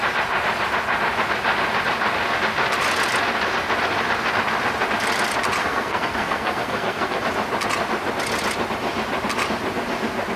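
Garratt articulated steam locomotive working hard as it approaches, its exhaust chuffing in a rapid, even beat. A few brief high-pitched sounds break in over the beat.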